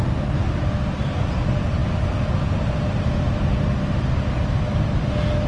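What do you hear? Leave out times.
EP1M electric locomotive hauling a passenger train out of the station.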